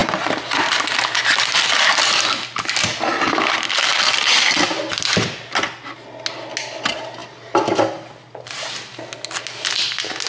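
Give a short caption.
Trading-card pack wrappers crinkling and tearing as hands open and handle the packs, in uneven rustling spells with sharp crackles.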